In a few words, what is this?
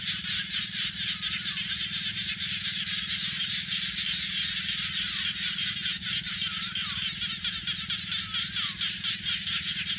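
frogs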